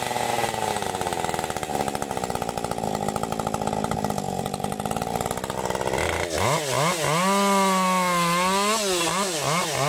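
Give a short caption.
Ported Husqvarna 550 XP Mark II two-stroke chainsaw cutting firewood. It runs at full throttle with a high, steady pitch between cuts, and the pitch drops and wavers each time the chain bites into the wood. This happens several times over.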